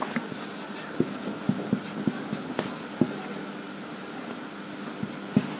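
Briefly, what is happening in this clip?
Marker pen writing on a whiteboard: faint, irregular taps and short scratchy strokes as letters are written.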